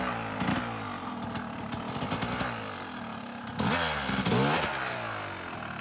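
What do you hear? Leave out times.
Yamaha YZ250 two-stroke dirt bike engine revving in several short bursts, its pitch rising and falling back between them.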